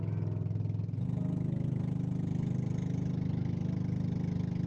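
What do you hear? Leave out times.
Small engine of a motorized outrigger boat (bangka) running steadily under way.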